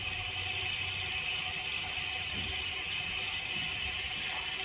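Small spindle coolant pump running steadily and faintly, drawing antifreeze through clear tubing with a watery trickle as it purges air from the lines.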